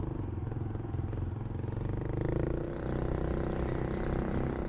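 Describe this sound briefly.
Yamaha Majesty C scooter's engine running as it pulls away from a stop and gathers speed, with wind rushing over the microphone.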